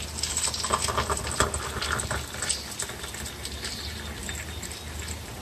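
Water poured in a thin stream from a kettle into a porcelain mug over a teabag: a faint trickling splash, busiest in the first half.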